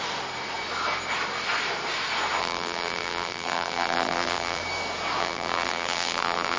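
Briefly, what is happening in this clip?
Handheld electric blower running, its air noise swelling and dipping as the nozzle is swept over the dusty metal slats of a baggage carousel, with a low steady hum underneath.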